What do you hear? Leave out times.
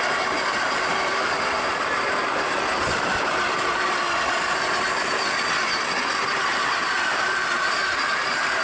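Kids' battery-powered ride-on toy ATV driving: its electric motor and gearbox whine steadily under the rattle and rumble of hard plastic wheels rolling over ground.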